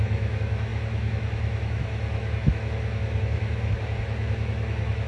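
Steady low mechanical hum with a hiss over it, like a running electric fan, with one soft thump a little before the middle.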